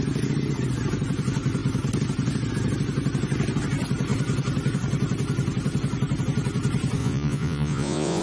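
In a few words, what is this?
motorcycle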